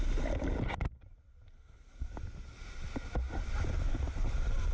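Rushing river water and wind buffeting the microphone on a raft in white water. The noise drops sharply about a second in, then builds back up, with a few light knocks in the quieter stretch.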